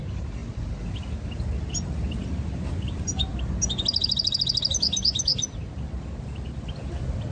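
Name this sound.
goldfinch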